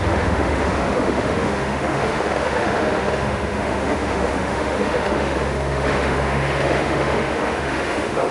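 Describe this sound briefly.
Helicopter flying slowly overhead with a slung load on a long line, its rotor beating steadily.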